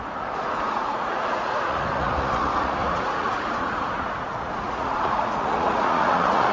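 Rushing noise of passing traffic, swelling about half a second in and again near the end as vehicles go by.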